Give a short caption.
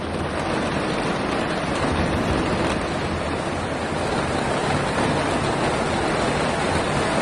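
Steady rain falling, an even dense hiss of drops on the deck and garden plants.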